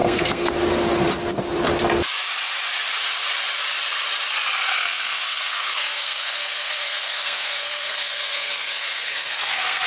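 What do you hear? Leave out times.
Woodworking tools in three stretches.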